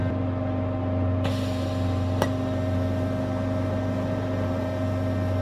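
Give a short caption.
TIG welder's arc running on an exhaust manifold: a steady electrical hum and buzz.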